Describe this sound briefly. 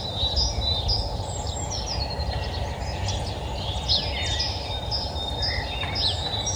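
Many small birds chirping and singing.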